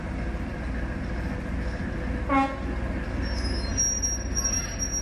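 Heritage diesel train running with a steady low rumble. A short horn toot sounds about two and a half seconds in, and thin high wheel squeal sets in over the last couple of seconds.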